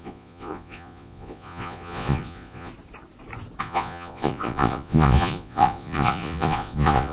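A person slurping and chewing instant noodles, with a fork clicking and scraping in a plastic container. The noises come in irregular bursts, loudest about five seconds in.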